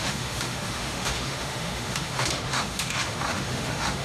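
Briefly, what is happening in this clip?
Long metal ladle and tongs clinking and scraping against a large black karahi wok as mutton karahi is stirred, in irregular sharp clinks, over steady sizzling of meat, sauce and tomatoes frying on high heat. A low steady rumble runs underneath.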